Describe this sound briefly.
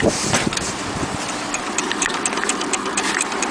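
Wooden case and movement of a vintage Elliott Westminster mantle clock being handled, with irregular clicks and several louder knocks.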